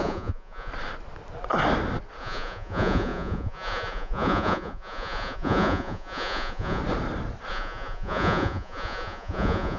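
A person breathing hard close to the microphone, in quick, even breaths, from the effort of climbing over rock.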